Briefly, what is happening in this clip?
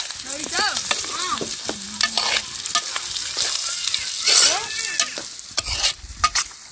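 A metal spoon scrapes and clinks against a frying pan as food is stirred, with the oil sizzling underneath.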